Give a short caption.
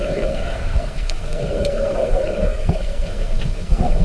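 Muffled underwater sound picked up by a camera held below the surface: a steady low rumble of moving water.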